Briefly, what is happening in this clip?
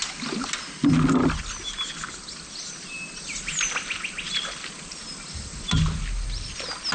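Birds calling with short, high chirps that slide downward, ending in a quick run of them, with two sharp knocks in the later half.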